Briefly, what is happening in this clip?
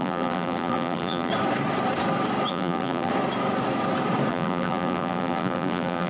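7¼-inch gauge miniature railway locomotive running steadily along the track, a steady mechanical hum with the rumble of wheels on the rails.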